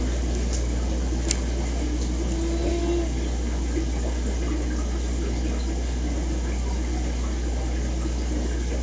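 Steady hum and water noise of running aquarium filtration: air-driven filters and pumps with water bubbling and churning in the tanks. A faint click about a second in.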